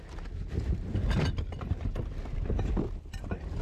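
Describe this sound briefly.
Gloved hands rummaging through rubbish in a dumpster: a busy run of rustling and clattering as plastic, paper, cardboard and containers are shifted about, with a steady low rumble underneath.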